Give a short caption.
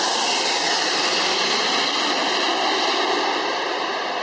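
Jet engines of a four-engine airliner on landing approach, gear down, passing low overhead: a loud, dense rush with tones that slide down in pitch as it goes over.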